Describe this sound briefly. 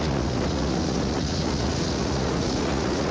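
Modified Piaggio Ape 125 three-wheeler's small engine running steadily under way on a dirt track, a constant low drone mixed with road and wind noise on the microphone.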